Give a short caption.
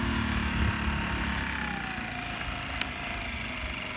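A small boat motor runs steadily.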